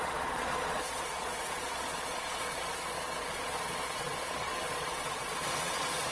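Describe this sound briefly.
Benchtop 4-by-36-inch belt and disc sander running steadily with a wooden board pressed against the belt.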